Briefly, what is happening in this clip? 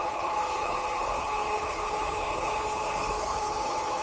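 A Snapmaker Artisan running: a steady motor whine over a fan-like hiss, with several steady tones that switch on and off and change pitch.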